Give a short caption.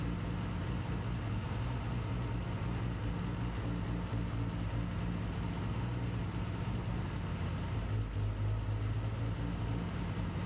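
Triumph TR6 straight-six engine idling steadily on twin Zenith Stromberg carburettors while their pistons are lifted very slightly, one carburettor at a time, in a mixture check. The check listens for whether the idle speed rises, which means the mixture is too rich, or drops, which means it is too lean.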